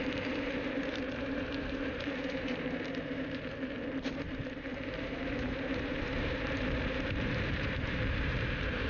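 Inmotion V10F electric unicycle rolling on coarse asphalt: a steady crackly tyre-on-road noise with a steady hum from the hub motor, its pitch gliding a little now and then, slightly louder in the second half.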